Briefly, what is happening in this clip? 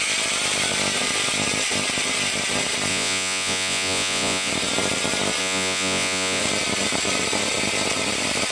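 Bare vacuum cleaner motor running at high speed, a steady loud whine and fan rush whose pitch wavers slightly.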